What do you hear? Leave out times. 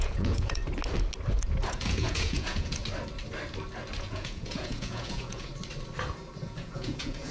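A harness-mounted action camera scrapes and knocks against carpet and fur as a freshly showered dog rubs and rolls on the floor.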